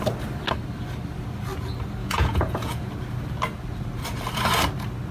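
Scattered sharp clicks and knocks as the mini circular saw is handled and set on a wooden board, with no motor running. There are two loud clicks in the first second, more knocks around the middle and a brief rustle near the end.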